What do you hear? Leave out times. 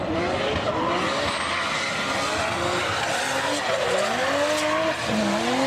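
Two drift cars in tandem, one the custom Opel GT with a 900 hp 2JZ straight-six, their engines revving up and down in several overlapping rising and falling notes over screeching, smoking rear tyres.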